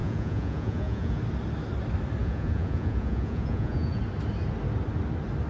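Steady rumble of a passenger train's coach rolling along the track as it pulls out of a station, heard from the open coach doorway.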